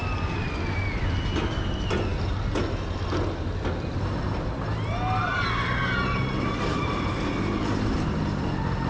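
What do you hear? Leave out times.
Amusement-park ambience heard from a moving chairlift.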